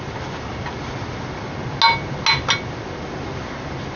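Metal tool clinking against the engine's exposed valve train: three sharp metallic clicks about two seconds in, the first with a short ring.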